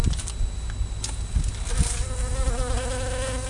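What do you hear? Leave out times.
Wind rumbling on the microphone.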